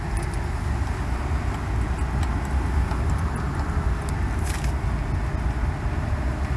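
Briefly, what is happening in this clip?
Car's engine and tyres heard from inside the cabin while driving through a flooded street: a steady low rumble with a few faint clicks.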